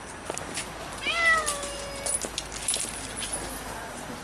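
A domestic cat meows once, a single call of about a second that starts high and falls in pitch, followed by a few sharp clicks.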